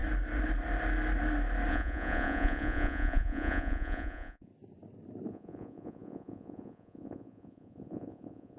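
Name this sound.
race truck engine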